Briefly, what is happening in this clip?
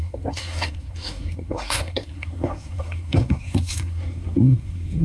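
Repeated gulping swallows, close up, while drinking from a glass bottle of fizzy drink, over a steady low hum.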